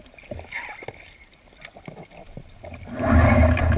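Underwater sound heard through a speargun-mounted camera: faint scattered clicks and ticks in the water, then, about three seconds in, a louder rush of churning water and bubbles with a deep rumble lasting about a second, as the diver kicks up toward the surface.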